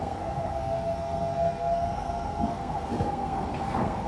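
Kawasaki/CSR Sifang C151B MRT train running, heard from inside the carriage: a steady rumble of wheels on the track with a whining tone over it, and a couple of knocks from the rails in the second half.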